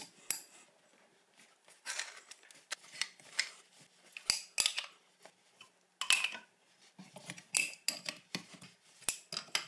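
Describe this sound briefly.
Adjustable wrench and tongue-and-groove pliers clicking and clinking against brass pipe fittings as threaded connections are tightened: an irregular run of short metallic clicks with brief pauses.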